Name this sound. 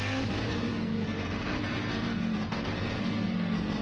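car engine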